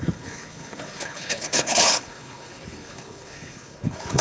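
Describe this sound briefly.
A small hand trowel scraping and digging through soil in repeated strokes, mixing in farmyard manure and microbial inoculants. There are a handful of short scrapes.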